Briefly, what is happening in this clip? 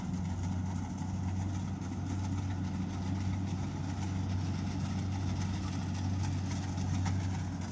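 Kubota rice combine harvester running steadily under load as it cuts the crop, a constant low diesel engine drone with the machine's threshing clatter, growing a little louder as it comes closer.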